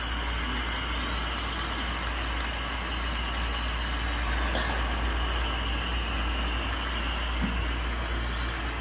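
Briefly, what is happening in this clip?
Dental equipment at the chair running with a steady hiss and a faint wavering whine.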